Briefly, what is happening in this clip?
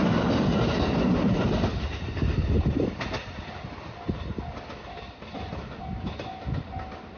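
Marine Liner electric train passing close by: a rising rumble.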